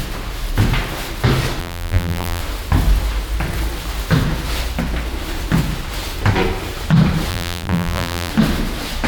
Paris soundwalks in the time of COVID-19 - Friday night walk in Paris, before curfew, in the time of COVID19: Soundwalk
"Friday night walk in Paris, before curfew, in the time of COVID19": Soundwalk
Friday, October 16th 2020: Paris is scarlett zone for COVID-19 pandemic.
One way trip walking from Cité de la Musique Concert Hall (Gerard Grisey concert), to airbnb flat. This evening will start COVID-19 curfew from midnight.
Start at 10:41 p.m. end at 11:42 p.m. duration 01:01:17
As binaural recording is suggested headphones listening.
Path is associated with synchronized GPS track recorded in the (kmz, kml, gpx) files downloadable here:
For same set of recording go to:
France métropolitaine, France